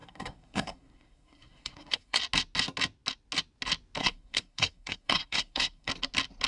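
Light, rapid clicking, sparse at first and then about five or six clicks a second, as a circuit board is fastened onto threaded mounting bolts by hand.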